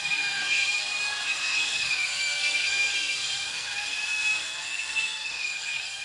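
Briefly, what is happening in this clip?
Shop vacuum running steadily, its motor giving a constant high whine over a rushing hiss.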